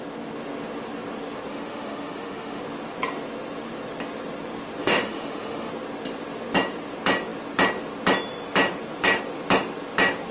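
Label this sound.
hammer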